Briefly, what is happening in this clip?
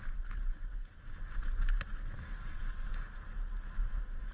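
Ride noise from a helmet-mounted GoPro on a downhill mountain bike descending a wet dirt trail at speed: a constant rushing rumble of wind and tyres.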